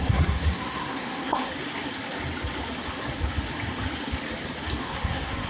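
Subtropical forest ambience with a steady hiss of running water. There are a few soft low thumps near the start and one short rising chirp about one and a half seconds in.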